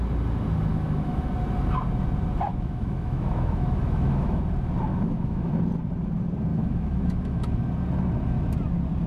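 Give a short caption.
Cessna Grand Caravan's turboprop engine and propeller, a steady loud drone on the landing approach.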